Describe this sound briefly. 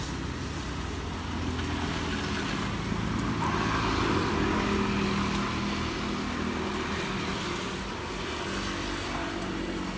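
Road traffic passing on the street.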